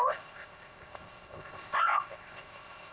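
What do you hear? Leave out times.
Pack of beagles baying as they run a rabbit's track.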